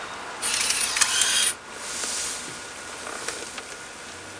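VHS camcorder mechanism noise: a burst of hiss and clicks about a second long that stops abruptly, followed by steady background hiss.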